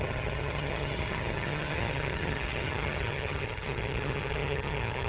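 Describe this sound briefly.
Jeep Renegade's engine running at low speed as it crawls over rock, growing louder as it approaches.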